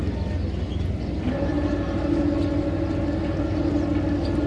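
Excursion boat's engine running steadily under way, a low drone with a few steady tones above it; the tone changes about one and a half seconds in.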